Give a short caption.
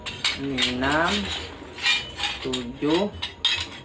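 Small steel golok blades clinking and scraping against each other as they are handled one at a time from a stack.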